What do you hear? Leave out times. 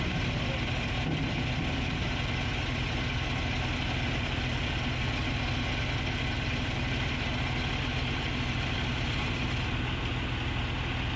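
Crane truck's engine idling steadily while the truck-mounted crane lifts a load.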